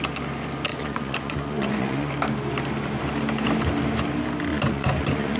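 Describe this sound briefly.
Small clicks and rattles of a diecast toy rear-load garbage truck and its plastic trash carts being handled, with crumpled paper rustling, over a steady low hum.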